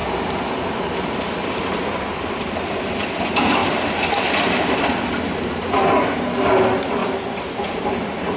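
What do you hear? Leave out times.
Volvo crawler excavator's diesel engine running steadily while its steel bucket scrapes and clatters through broken rock.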